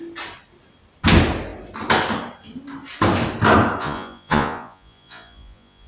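White-framed glass door being pushed shut and worked: about five loud bangs and rattles in a row, each ringing on in the bare room, with a few lighter knocks before and after.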